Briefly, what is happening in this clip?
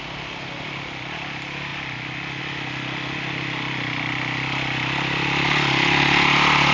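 Trail motorcycle engine running under throttle as it climbs.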